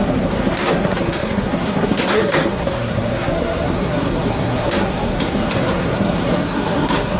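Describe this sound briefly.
An engine idling steadily, with scattered clicks and metallic clanks of ratchet tie-down straps being worked around a car's wheel on a transporter's metal deck.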